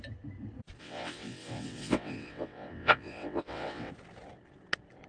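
Kitchen prep sounds: a few sharp clinks of crockery, the loudest just past halfway, over a soft rustle as a tuna steak is pressed into a plate of sesame seeds.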